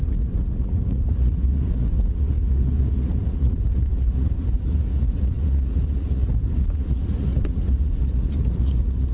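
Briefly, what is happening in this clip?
Steady low rumble of a car's engine and tyres on the road, heard from inside the cabin.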